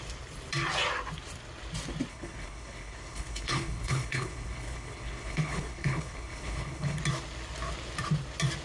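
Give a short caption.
Wooden spoon stirring and scraping green peppers and dried anchovies in a nonstick frying pan, with irregular knocks of the spoon against the pan over a low sizzle of frying.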